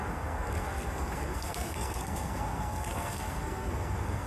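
Steady wind rumble on the microphone with running river water, and a few faint clicks about halfway through as a bass is reeled in on a spinning rod and swung out of the water.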